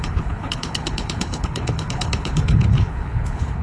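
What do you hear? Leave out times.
Chicken pecking close to the microphone.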